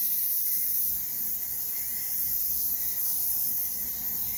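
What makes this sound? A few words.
spray paint can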